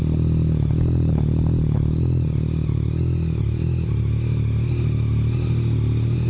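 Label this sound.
motorcycle engine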